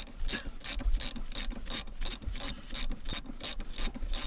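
Hand socket ratchet clicking steadily, about four clicks a second, as it is worked back and forth to back out a rear brake caliper slide bolt.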